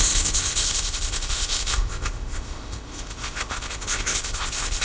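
Quick back-and-forth rubbing of a small orange pad on a small clear plastic part: a faint, dry hiss made of rapid strokes, easing off briefly about halfway. The part is being worked to take out fine scratches.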